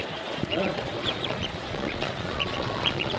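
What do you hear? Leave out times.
A group of ducklings peeping: many short, high chirps overlapping throughout.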